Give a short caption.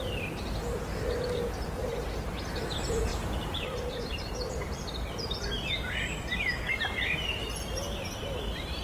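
Outdoor birdsong: many short, high chirping calls over a repeated low cooing call, with a steady low rumble underneath.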